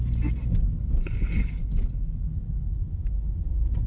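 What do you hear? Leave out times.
Steady low rumble of a road vehicle in motion, with scattered light clicks.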